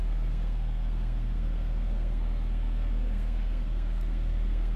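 Steady hiss of heavy rain over a continuous low electrical hum.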